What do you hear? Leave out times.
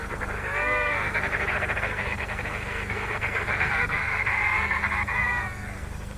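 Emperor penguins calling.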